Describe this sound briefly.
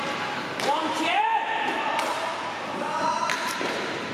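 Sounds of a roller hockey game in an echoing hall: sticks and the puck knock on the wooden floor and against the boards in scattered sharp clacks. Voices call out now and then across the hall.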